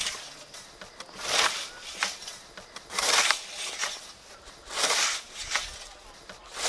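A hand scythe mowing tall grass in steady, even strokes: each stroke is a hissing swish of the blade shearing through the stems, about one every second and three-quarters.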